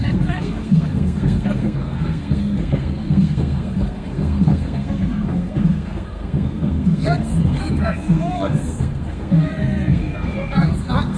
11.10.2008 13:40 Demonatration gegen Vorratsdatenspeicherung und Überwachungsstaat
demonstration against governmental data storage and surveillance
Berlin, Germany, 11 October 2008